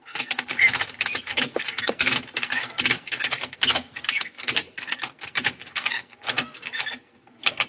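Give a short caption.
Ratchet strap being cranked tight around a boxed steel gun safe.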